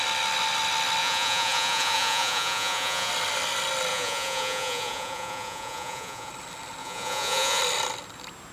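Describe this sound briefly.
Electric RC boat outboard (Aqua Race 50 with a 28-size brushless motor on a 3S LiPo) running with a steady high-pitched whine as the boat planes across the water.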